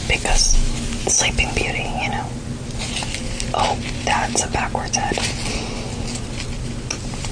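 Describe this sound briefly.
Soft whispering close to the microphone, mixed with scattered small clicks and taps from a small plastic Happy Meal Barbie doll being handled and turned.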